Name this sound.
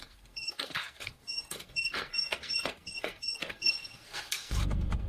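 pickup truck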